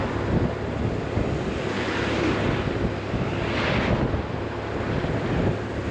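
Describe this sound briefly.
Heavy wind rushing and buffeting over the microphone on a moving BMW R 1150 RS motorcycle.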